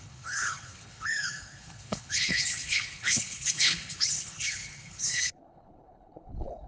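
Young long-tailed macaque screaming in repeated shrill, squealing cries, distress calls as an adult pins it to the ground. The screams cut off abruptly about five seconds in, and a low thump follows a second later.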